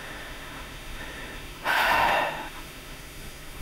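A single breath from a person close to a clip-on microphone, like a sigh, about two seconds in. Otherwise there is quiet room tone with a faint steady hum.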